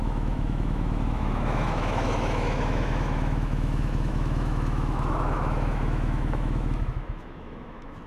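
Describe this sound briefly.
BMW R nineT's air/oil-cooled boxer twin running at low speed as the bike slows to pull over.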